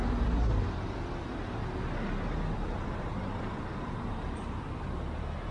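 City street ambience with steady traffic noise, and a brief louder low rumble about half a second in.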